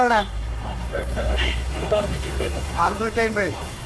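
Men talking in short bursts over a low, steady rumble that swells in the middle and fades about three seconds in.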